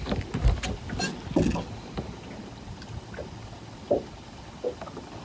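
A few light knocks and bumps of someone moving about and handling gear on a small fishing boat, over faint low background noise.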